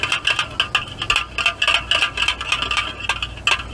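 A utensil clinking rapidly and unevenly against a bowl, about five or six light ringing clicks a second, as ingredients are stirred together.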